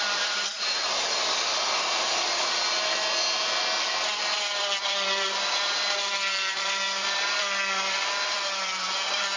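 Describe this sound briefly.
Fein oscillating multi-tool buzzing as its blade trims hardwood dowel plugs flush with the wood, its pitch wavering as it cuts, over the steady running of a shop vacuum held at the blade to pick up the sawdust.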